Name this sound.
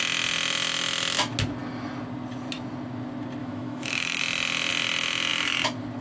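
engraving graver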